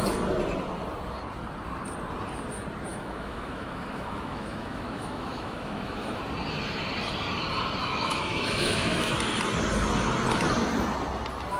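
City street traffic: a steady wash of cars going by, growing louder for a few seconds near the end as a vehicle passes.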